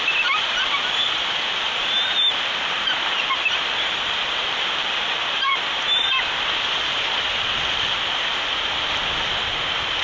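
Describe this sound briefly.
Bald eagles calling at the nest.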